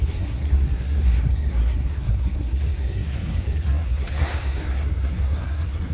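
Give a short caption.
Freight train of grain hopper cars rolling past at close range: a steady, heavy low rumble of wheels on rail.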